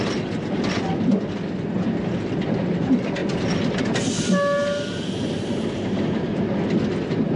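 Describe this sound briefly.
ALCO diesel-electric locomotive running, heard from inside its cab: a steady engine drone with the wheels clicking irregularly over the rail joints.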